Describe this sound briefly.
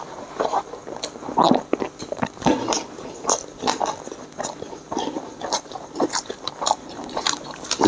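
Close-miked mouth sounds of eating chicken biryani and curry by hand: steady wet chewing and lip smacks, many small clicks throughout.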